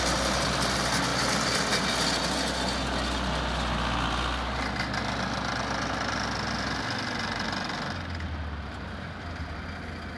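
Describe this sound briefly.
Zetor 7245 tractor's four-cylinder diesel running steadily under load with its PTO-driven flail mulcher spinning.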